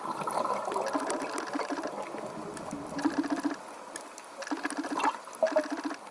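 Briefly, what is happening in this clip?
Scuba diver breathing through a regulator, heard underwater.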